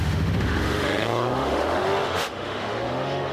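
Brabus 850 6.0 Biturbo CLS Shooting Brake's twin-turbo V8 accelerating hard, its pitch climbing, breaking at a gear change about two and a half seconds in with a sharp crack, then climbing again.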